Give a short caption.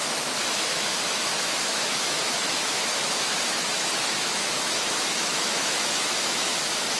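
Heavy rain pouring down, with runoff streaming off a patio roof and splashing below. The hiss is steady and even throughout.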